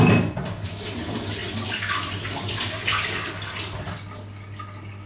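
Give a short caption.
A knock.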